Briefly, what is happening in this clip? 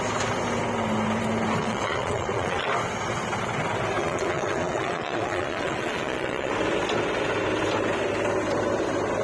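JCB 3DX backhoe loader's diesel engine running steadily under load as the backhoe digs and swings, with a steady whine over it. Several sharp knocks.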